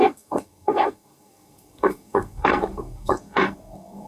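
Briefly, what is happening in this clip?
Eating sounds from two people eating rice and stewed pig trotters with spoons: short, irregular bursts of chewing and lip smacking, mixed with spoons tapping and scraping the plate, about a dozen in all with brief quiet gaps between them.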